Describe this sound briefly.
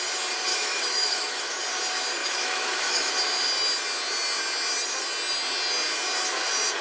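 Table saw running and ripping through a glued-up strip of small wooden pieces.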